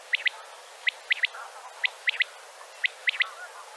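Male common quail giving its three-note 'wet-my-lips' call, a quick triplet of sharp, high notes repeated about once a second. This is the calling male's advertising call, which draws other quail to him.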